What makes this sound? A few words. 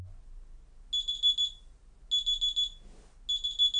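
alarm clock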